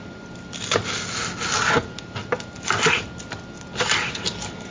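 Knife cutting green onions into strips on a wooden cutting board: a few separate slicing strokes and knocks about a second apart, the sharpest about three seconds in.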